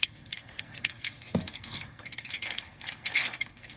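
Metal buckle and steel anchor plate of a new two-point seat belt clinking and rattling as the belt is handled: a run of light, irregular clicks, busiest near the end.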